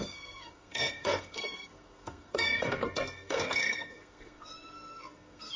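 Glass bottles knocking and clinking as they are set into a fridge door shelf, the glass ringing briefly after the loudest knocks in the middle. Between them, several short high meows that drop in pitch at the end.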